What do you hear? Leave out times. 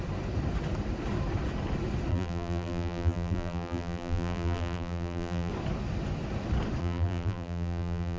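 Steady, loud cabin noise inside an Airbus A320-232 airliner: the rumble of its IAE V2500 engines and airflow, heaviest in the low end, with a few faint clicks.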